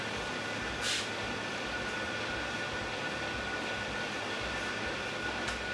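Steady loud machine noise of a restaurant kitchen, ventilation running with a thin steady whine on top. One brief light clink about a second in.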